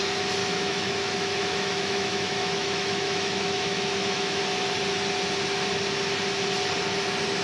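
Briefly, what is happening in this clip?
Woodworking ATC CNC router running, with a steady pitched spindle whine over constant machine and extraction noise.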